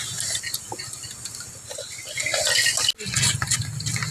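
People chewing and pulling apart roasted goose meat with their hands: faint scattered clicks and mouth smacks, with a busier run of clicks about two and a half seconds in.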